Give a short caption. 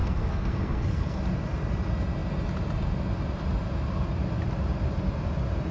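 Steady low cabin rumble of an Airbus A380-861 with GP7200 engines taxiing at low thrust, heard from inside the cabin.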